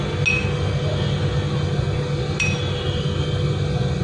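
Two light clinks of a spoon against a container as chilli powder is spooned onto raw chicken pieces, each ringing briefly, the first about half a second in and the second about two and a half seconds in. A low steady hum runs underneath.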